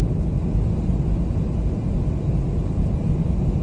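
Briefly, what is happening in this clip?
Steady low rumble of engine and airflow noise heard inside the cabin of a Boeing 737 airliner on approach, flaps extended.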